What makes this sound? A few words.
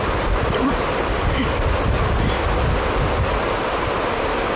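human hum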